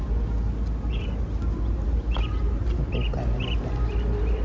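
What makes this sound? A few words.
small animal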